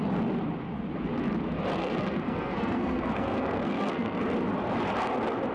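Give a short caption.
Loud, steady jet noise from a MiG-29 fighter's twin turbofan engines as the aircraft manoeuvres overhead.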